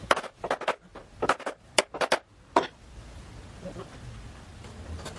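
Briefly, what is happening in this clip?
Wooden ash boards and a breadboard end being handled and fitted together by hand.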